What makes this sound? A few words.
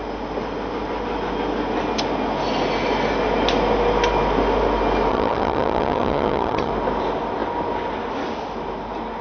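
freight train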